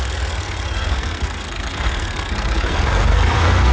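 Farm tractor's engine running while it tills the field with a rear-mounted rotary tiller, a low steady rumble that grows louder in the last second.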